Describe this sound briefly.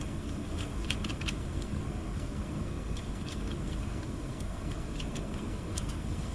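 Small metal nuts and screws clicking lightly against clear acrylic plates as the nuts are spun on by hand, in scattered bunches of clicks over a steady low background hum.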